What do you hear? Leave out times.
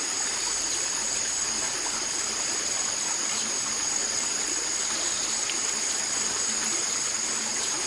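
A stream's water running steadily, with a steady high-pitched chorus of insects over it.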